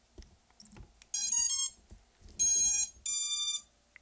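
FPV quadcopter's ESCs beeping through its brushless motors on power-up, after a few faint clicks as the battery is plugged in: a quick run of three rising beeps, then a lower beep and a higher beep. This is the usual start-up tune of the ESCs, the sign that they have powered up and found the throttle signal.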